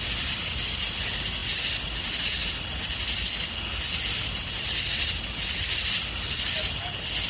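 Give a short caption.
Nighttime insect chorus: a continuous high-pitched trill.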